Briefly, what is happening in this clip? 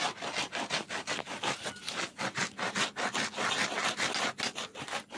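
Glass bottles rubbed and rolled back and forth over rice grains on woven bamboo trays, crushing the rice for pitha: an uneven run of rasping, scraping strokes with scattered sharp clicks.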